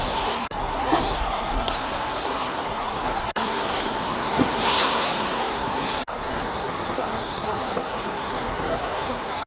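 Water at a rolling boil in a large wok, a steady bubbling hiss that breaks off for an instant four times.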